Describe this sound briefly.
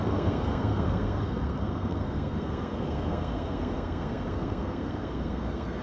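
Steady outdoor street noise, an even rushing background with a low traffic hum.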